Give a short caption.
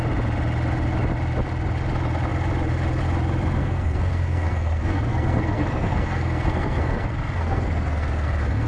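Honda CD125T Benly's 125 cc air-cooled parallel-twin four-stroke engine running steadily under way, its pitch rising and falling a little with the throttle.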